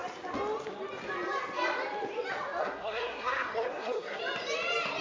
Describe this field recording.
Cour de récréation de l'école d'Irai, Zoom H6, micros Neumann